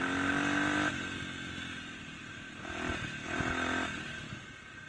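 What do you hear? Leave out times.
Dirt bike engine being ridden hard, revving up and easing off again and again as the rider works the throttle, with a few sharp knocks along the way.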